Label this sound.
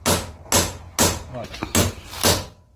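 hammer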